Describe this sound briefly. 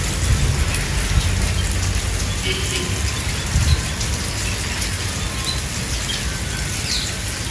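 Scaly-breasted munias (spice finches) giving short, high chirps at scattered intervals.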